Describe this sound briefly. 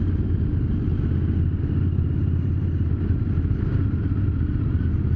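Aprilia Caponord 1200 Rally's V-twin engine running at a steady, low cruising speed, mixed with a steady wind rumble on the helmet-mounted camera.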